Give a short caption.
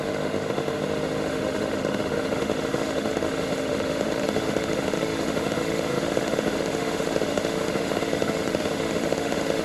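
Mildly ported Homelite Super XL Auto two-stroke chainsaw being started: a few short bursts.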